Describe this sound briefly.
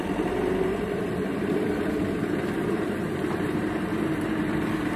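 Truck engine running steadily, its pitch wavering slightly.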